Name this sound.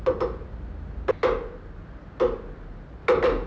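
tower clock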